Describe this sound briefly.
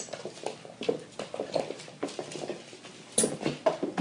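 American Eskimo puppy scrambling about on a hardwood floor.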